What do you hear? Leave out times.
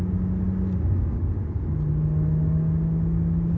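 Porsche flat-six engine running under steady cruise with road and tyre rumble, heard from inside the cabin.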